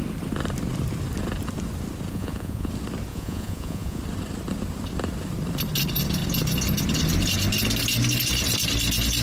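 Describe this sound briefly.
Domestic cat purring steadily.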